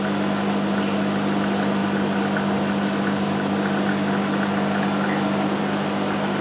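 Steady electrical hum of reef aquarium equipment, a pump motor's low drone, with faint bubbling and trickling water over it.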